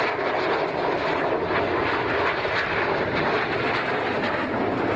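A BAe Hawk jet in flight, its Rolls-Royce Turbomeca Adour turbofan making a steady, loud rushing jet noise.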